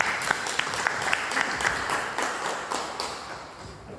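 Audience applauding at the end of a talk: a steady patter of many hands clapping that thins out and fades away in the last second.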